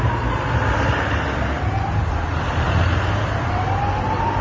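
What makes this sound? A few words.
siren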